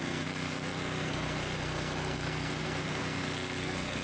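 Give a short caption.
Qualcast petrol cylinder mower fitted with a scarifier/lawn-rake cassette, its small petrol engine running steadily as it works across the lawn raking up leaves.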